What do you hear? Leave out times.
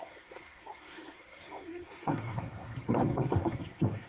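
Chickens clucking and roosters crowing in a farmyard flock as they are fed.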